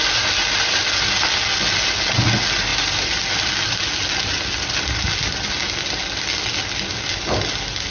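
Rounds of semolina batter frying in oil on a hot tawa griddle: a steady sizzling hiss, with a faint knock near the end.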